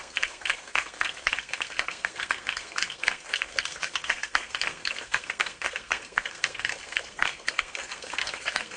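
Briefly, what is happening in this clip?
Theatre audience applauding steadily: a dense, continuous patter of many hands clapping.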